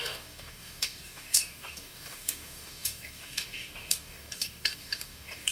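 A person chewing a mouthful of chicken and porridge, quietly, with sharp wet mouth clicks and smacks about every half second at an uneven pace.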